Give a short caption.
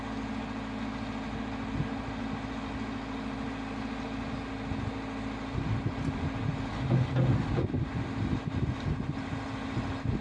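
Engine of a self-loading concrete mixer truck running with a steady hum.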